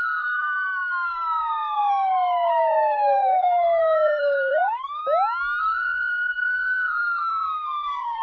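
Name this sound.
police siren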